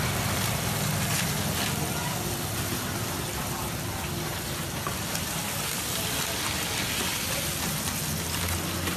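Battered banana fritters deep-frying in a wok of hot oil, giving a steady sizzling hiss, with a few sharp clicks of utensils on metal.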